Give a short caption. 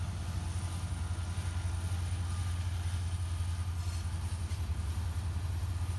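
Diesel locomotives of a departing freight train, an EMD SD60 leading Union Pacific SD70-series units, running under power as they pull slowly past: a loud, steady, deep engine drone.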